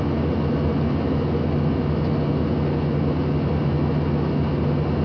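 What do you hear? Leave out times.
Steady cabin noise of an airliner in flight: the rush of engines and airflow with a low drone underneath, heard through the cabin.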